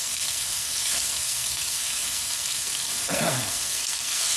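Sliced onions and peppers sizzling on a hot Blackstone flat-top griddle: a steady frying hiss.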